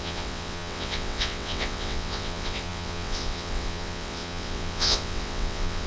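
Computer keyboard keys tapped one at a time, a quick run of light clicks as a command is typed. A single louder keystroke, the Enter key, comes a little past four and a half seconds in.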